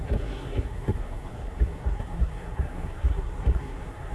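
Steady electrical hum with irregular low thumping and a few faint clicks; no speech.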